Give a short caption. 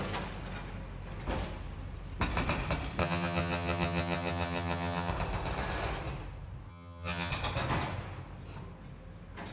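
Construction-site hammering: a percussive power tool pounding in rapid, even strokes.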